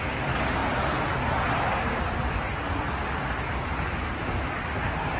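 Steady, continuous rush of traffic on a busy multi-lane highway passing below, an even hiss with a low rumble underneath.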